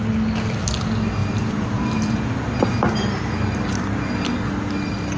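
Eating by hand: fingers squishing and mixing crumbly pittu and pork curry on a plate, with chewing. There are faint scattered ticks and two sharp clicks close together about three seconds in, over a steady low hum.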